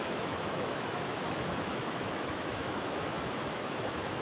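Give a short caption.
Fast river water rushing over rocks in a shallow white-water rapid.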